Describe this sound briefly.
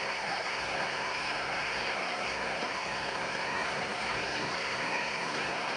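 Massey Ferguson MF 1078 tractor, fitted with a new engine, running steadily under load as it pulls a disc harrow through the field.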